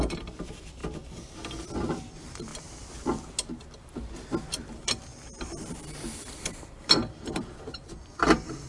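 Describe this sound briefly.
A C-clamp being screwed down on a brake caliper to push the piston back: the clamp's threaded screw and handle turning, with irregular clicks and knocks of metal tools and rubbing.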